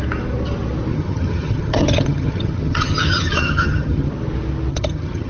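Clinks and knocks of kitchenware against a blender jar as pitted black olives are dropped into it, with sharp knocks about one and a half seconds in and again near the end.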